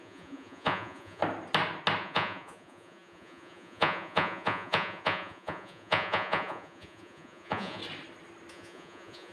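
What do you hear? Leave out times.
Kitchen knife chopping an onion on a plastic cutting board.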